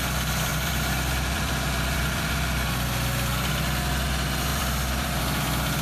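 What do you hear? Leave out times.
Hyundai 140 crawler excavator's diesel engine idling steadily with an even low hum.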